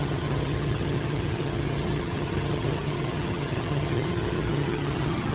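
Steady rushing roar of a waterfall, an even wash of falling water with no breaks.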